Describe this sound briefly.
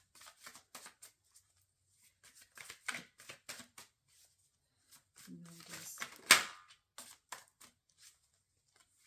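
A deck of tarot cards being shuffled by hand: an irregular run of soft flicks and slaps as cards slide off the deck.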